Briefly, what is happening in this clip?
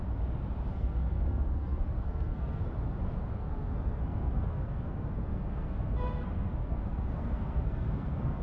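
Steady city traffic noise, a constant low rumble of cars and buses from the street and the elevated roadway overhead.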